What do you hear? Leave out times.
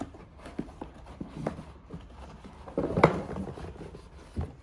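Cardboard packaging being handled: scattered light knocks and scrapes as a bagged speaker held in cardboard end inserts is pulled out of its box.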